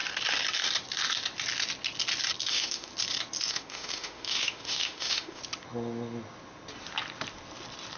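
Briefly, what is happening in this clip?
Kitchen scissors snipping green onion into a glass bowl in a long run of quick, crisp cuts.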